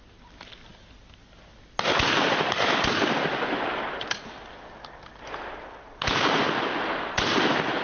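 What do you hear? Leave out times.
Repeated shotgun shots at high driven pheasants, each a sharp crack that trails off in a long echo; some shots are close and loud, others fainter.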